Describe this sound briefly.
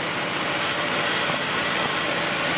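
Automatic bottle-capping machine and its vibratory cap feeder running: a steady mechanical whirr and rattle.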